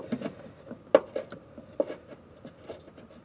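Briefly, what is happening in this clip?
Scattered light clicks and taps of a hand tool and fingers against metal, with faint rubbing, as a nut is worked onto the clutch master cylinder's mounting stud at the firewall.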